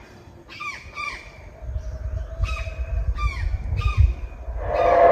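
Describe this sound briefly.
A bird gives short, falling calls over and over.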